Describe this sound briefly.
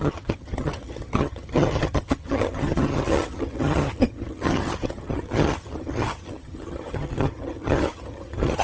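Close-miked crunching and chewing of matcha-powdered shaved ice, a dense, continuous run of crisp crackling crunches.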